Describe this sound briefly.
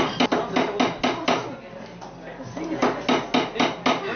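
A small hammer tapping a metal ring on a steel ring mandrel, shaping it by hand.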